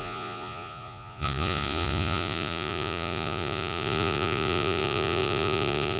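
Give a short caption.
Off-road 4x4's engine revving hard under load as it climbs a muddy trail, wheels spinning and throwing mud.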